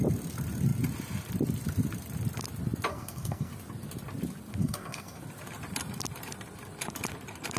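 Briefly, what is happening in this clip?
Bicycle being ridden, heard as an uneven low rumble from wind and road on the microphone.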